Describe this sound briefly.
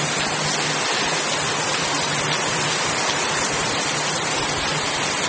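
Heavy tropical rain pouring down on forest trees and soaked ground: a steady, loud hiss.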